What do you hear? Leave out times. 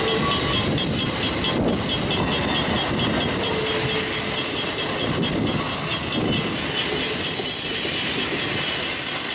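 Freight train's autorack cars rolling past, their steel wheels making a steady rumble and clatter, with a continuous high-pitched squeal from the wheels on the rails.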